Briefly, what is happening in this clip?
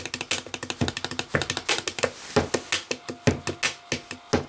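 Ballpoint pens drummed on a wooden tabletop, playing fast, rhythmic pen-tapping beats of sharp clicks and knocks.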